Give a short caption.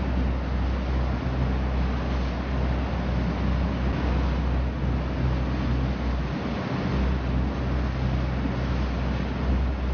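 Water rushing along the hull and churning in the wake of a motor yacht running at speed, with wind on the microphone and the low steady drone of the boat's engines underneath.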